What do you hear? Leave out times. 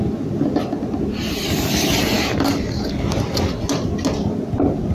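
Handwriting: pen strokes scratching and rubbing on a writing surface, with scattered sharp taps and clicks.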